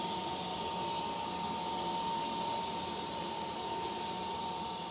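Whole-body cryotherapy chamber hissing steadily as it releases nitrogen vapour, with a steady high hum running under the hiss, beginning to fade near the end.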